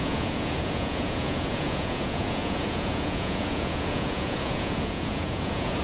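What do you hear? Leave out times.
Grain-cleaning sieve machines running: a loud, steady rushing noise.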